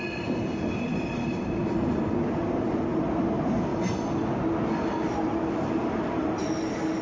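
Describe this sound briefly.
ICE high-speed train rolling along the platform, its wheels squealing with shifting high screeches over a steady rumble and hum.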